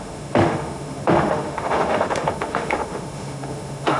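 Rear side trim panel of a VW Golf Mk1 Cabriolet being levered off with a flat pry tool: sharp knocks as the panel's fasteners pop loose, about half a second in, again at just over a second, and near the end, with light clicking and rattling in between.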